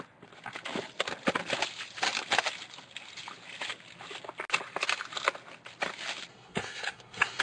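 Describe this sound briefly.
Plastic shrink wrap crinkling and tearing as it is stripped off a sealed box of trading cards, in irregular crackles and rustles.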